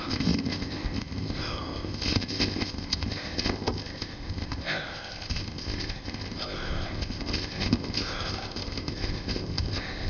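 Mountain bike rolling down a dirt singletrack: a steady low rumble of tyres on the trail and rattling of the bike, with a few sharp knocks, the loudest a little over three seconds in and another near the end.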